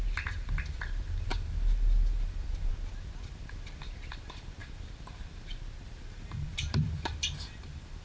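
Tennis rally on a hard court: tennis balls struck by rackets and bouncing, with sharp knocks and the players' footsteps. The loudest strikes come about seven seconds in, as the near player hits a forehand, over a low rumble.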